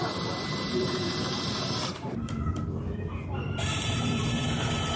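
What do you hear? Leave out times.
A small N20 geared DC motor turns the vise's lead screw with a steady whirring whine.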